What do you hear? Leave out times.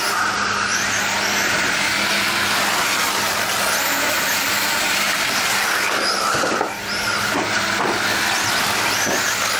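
Several 1/8-scale radio-controlled late model race cars lapping an oval, their motors whining high and steady as they circle.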